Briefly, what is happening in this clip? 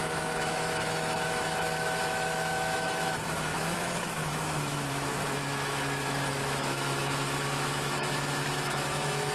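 Open-wheel formula race car's engine heard from onboard, pulling steadily under power with its pitch slowly climbing, over a constant rush of wind and road noise.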